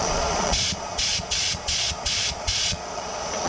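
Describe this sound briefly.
A vacuum cleaner runs steadily while a compressed-air blow gun hisses in repeated bursts, switched on and off rapidly at times. It is blowing dust out of a gas water heater's clogged intake filter screen.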